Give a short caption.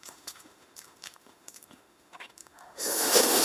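Close-miked mukbang eating of spicy fire chicken noodles.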